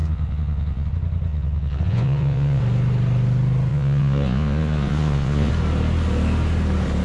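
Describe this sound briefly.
ATV engine running steadily under load.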